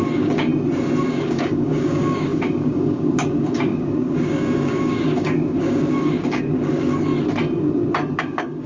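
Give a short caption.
Electric log splitter converted to a forge press: its electric motor and hydraulic pump run steadily with a loud hum while the ram squeezes a red-hot Damascus steel billet between the dies.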